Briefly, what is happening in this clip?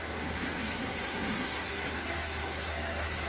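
Steady low machine hum with an even hiss, like an electric fan or similar appliance running in a small room, with a few faint clicks.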